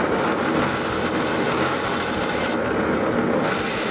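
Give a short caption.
Drill press running steadily while drilling a row of holes through a thin guide-rail strip, the motor and the bit cutting into the strip heard together.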